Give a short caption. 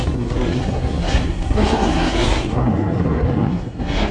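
Wind rushing over the microphone of a hand-held action camera and a snowboard's edges scraping and hissing across groomed snow, the rush swelling and easing with each turn.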